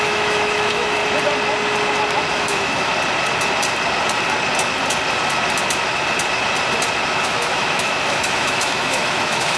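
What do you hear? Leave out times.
Fire engines' engines and pumps running steadily, with scattered sharp clicks and indistinct voices over them.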